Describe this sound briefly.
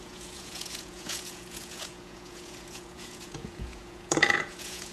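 Plastic cling wrap crinkling in short rustling bursts as it is pulled and pressed down over a container.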